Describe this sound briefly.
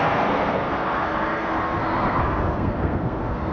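Heavy lorries and cars driving past on a motorway: steady tyre and engine noise.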